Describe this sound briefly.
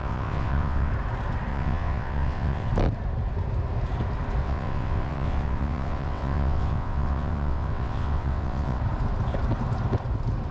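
Wind buffeting a GoPro's microphone while road cycling, a steady low rumble.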